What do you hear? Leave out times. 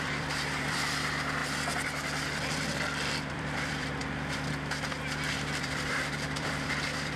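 A burning travel trailer crackling and popping steadily, over the constant low hum of an engine running, most likely the fire engine's pump.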